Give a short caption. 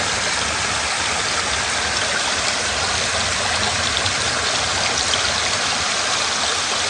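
Small creek running: a faint, steady rush of water.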